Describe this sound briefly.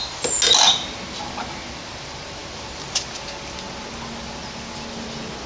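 Hard plastic clicks and knocks from hands handling the air intake parts and connectors in a car's engine bay.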